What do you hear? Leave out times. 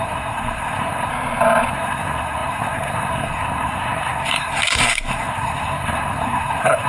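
Four-wheel drive vehicle driving on a rough dirt track: steady engine and tyre noise, with a few short sharp knocks.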